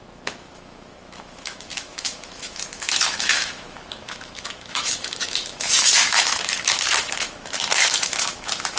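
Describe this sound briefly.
Foil Magic.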